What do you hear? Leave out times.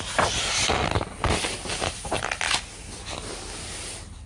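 Pages of a paperback picture book being handled and turned.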